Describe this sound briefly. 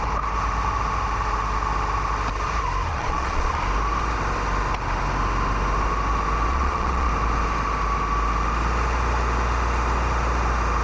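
Motorcycle engine running as the bike rides along, with a steady low rumble.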